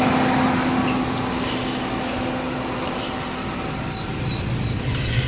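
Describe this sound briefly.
Outdoor background noise.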